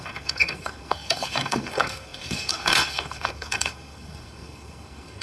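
Light scattered clicks and taps of card stock and a paper trimmer being handled on a desk, with one sharper knock about two and a half seconds in.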